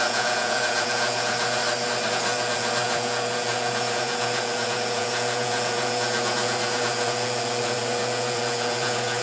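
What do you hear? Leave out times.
Gantry drive motors of a homemade CNC table whining steadily as the machine moves the tool head along a straight line.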